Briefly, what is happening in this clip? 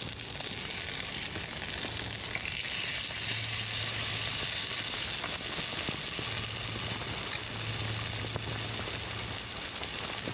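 Steak sizzling in a frying pan on a gas canister stove.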